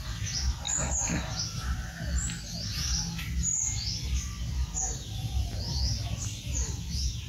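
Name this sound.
bird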